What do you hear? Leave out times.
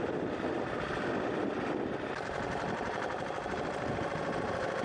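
Boat engine running steadily, with a rapid even chugging pulse and a pitch that drifts slightly now and then.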